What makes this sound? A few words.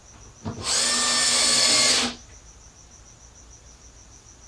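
cordless drill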